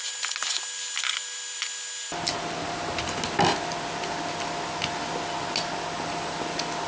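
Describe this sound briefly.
Tiny plastic LOZ iBlock micro building blocks clicking as they are pressed together and picked up off a wooden table: scattered irregular clicks.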